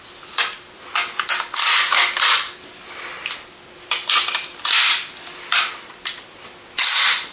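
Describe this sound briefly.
Steel and polymer parts of a D54P-N, an MP5-type 9mm pistol, clicking and clacking as it is put together by hand, with the trigger group fitted to the receiver and a magazine seated.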